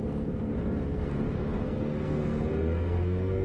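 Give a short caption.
Outboard motor of a small skiff running under way.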